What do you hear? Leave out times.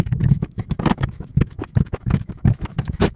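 Cylindrical LiFePO4 battery cells and plastic cell-holder brackets being handled on a table: a dense, irregular run of clicks and knocks as cells are pushed into the holders and set down.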